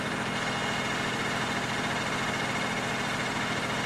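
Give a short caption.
Steady drone of engines running at idle from the rescue equipment: a portable hydraulic rescue power unit and a fire engine, with a few steady whining tones.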